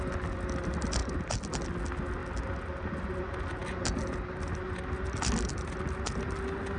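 A vehicle on the move: a steady low rumble with a constant whine that drifts slightly in pitch, and frequent light rattles and clicks.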